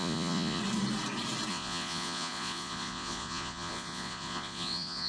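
Crowd applauding, a steady clapping that tails off slightly toward the end.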